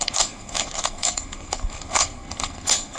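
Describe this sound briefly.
Rubik's cube being scrambled.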